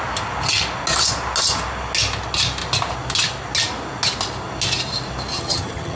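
Stainless steel tongs scraping and clicking against a perforated metal strainer bowl as fried fish pieces are picked out of it: about a dozen short, sharp scrapes at an uneven pace, stopping about a second before the end.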